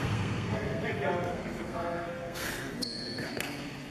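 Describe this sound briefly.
A basketball being dribbled during a game on a hard indoor gym floor: a run of irregular bounces that echo in the large hall.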